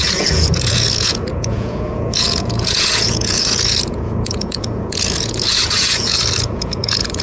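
Shimano Stradic spinning reel being cranked in spells, its gears whirring with short pauses between turns, as a hooked fish is reeled in.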